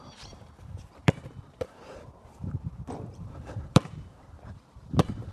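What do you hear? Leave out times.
A basketball bouncing and striking hard surfaces during shooting practice on a hard outdoor court.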